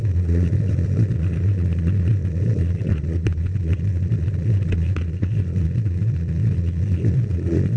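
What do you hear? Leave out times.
Homemade longboard's wheels rolling over rough asphalt, a loud, steady, deep rumble picked up through the board-mounted camera.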